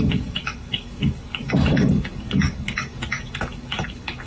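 Small irregular plastic clicks and taps from a pump bottle of moisturizer sunscreen being handled and pressed, with a few soft low thumps. The pump is hard to get going.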